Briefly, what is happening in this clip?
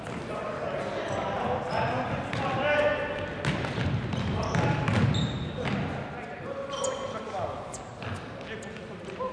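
Futsal being played in an echoing sports hall: players' shouts and calls mixed with repeated thuds of the ball being kicked and bouncing on the wooden floor.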